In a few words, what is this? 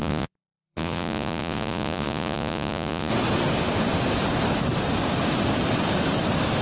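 waterfall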